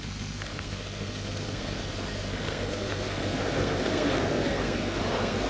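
Hiss and mains hum of an old 1939 film soundtrack, with a grainy noise that swells steadily louder from about the middle on.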